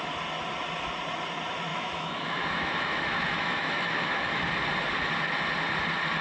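River water rushing over a concrete weir: a steady rush that gets louder about two seconds in and eases back near the end.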